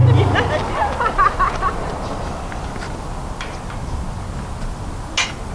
Along river walk, under road bridge, exit through gate.
United Kingdom, European Union, 18 July 2013